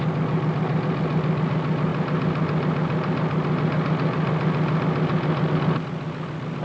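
Oil drilling rig's engine running steadily with a fast, even pulse, dropping in level about five and a half seconds in. A few sharp knocks come near the end.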